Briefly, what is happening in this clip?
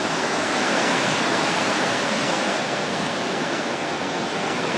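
Ocean surf: waves breaking and washing in, fading in from silence and swelling louder in slow surges.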